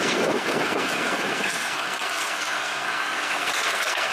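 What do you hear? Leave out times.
A rail-mounted tie handler's engine runs steadily while its hydraulic grapple machine clanks and knocks over the rails.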